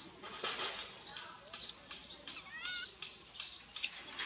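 Baby monkey crying: a rapid run of short high-pitched squeaks and squeals, with two sharp louder squeals about a second in and near the end, and a few wavering lower cries in between.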